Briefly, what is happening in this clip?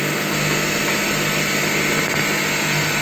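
Steady low hum of running aquarium equipment over an even hiss.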